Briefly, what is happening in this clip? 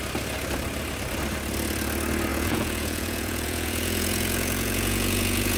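Truck engine running as it drives along a rough dirt track.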